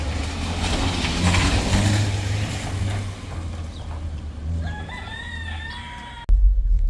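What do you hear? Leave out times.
A Peugeot Pars sedan drives up on a dirt street.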